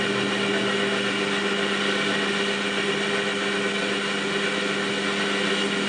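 A pot of turmeric and ginger boiling on a portable gas stove: a steady hiss with an even low hum under it.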